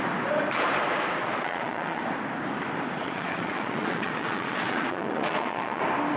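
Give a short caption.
Ice hockey play: skates scraping across the ice, with sticks and puck clacking and frequent thuds, and occasional shouts from players.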